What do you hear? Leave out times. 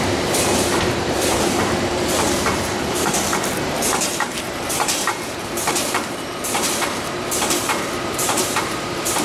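Reel-fed die cutting machine running.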